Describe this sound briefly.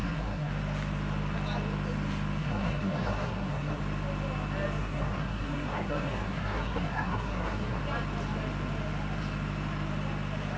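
A steady low mechanical hum, like an engine running, under the indistinct chatter of people talking.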